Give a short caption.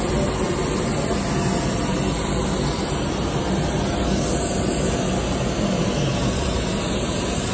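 Steady, even rushing noise of a parked airliner's turbines.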